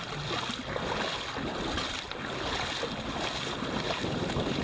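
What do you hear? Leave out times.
Wind buffeting the microphone, with shallow water sloshing and splashing around a dog's legs as it wades.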